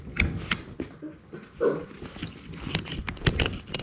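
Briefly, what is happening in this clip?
Labrador Retriever puppy mouthing and chewing on a GoPro, its teeth and muzzle knocking and scraping against the camera in irregular close-up clicks and knocks.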